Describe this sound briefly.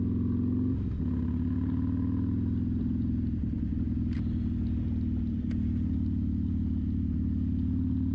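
Harley-Davidson Milwaukee-Eight V-twin with an S&S 475 cam, running through a Bassani mid-length 2-into-1 exhaust while under way.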